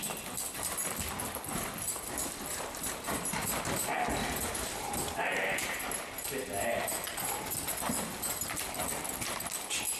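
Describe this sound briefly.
A horse's hooves striking the arena's dirt footing as it moves around on a longe line, with a person's voice calling out now and then.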